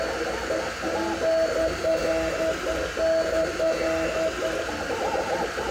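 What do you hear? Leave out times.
Two Trees Sapphire Plus CoreXY 3D printer printing at 130 mm/s: its stepper motors whine in short tones that keep jumping in pitch as the print head changes direction, over a steady fan hiss.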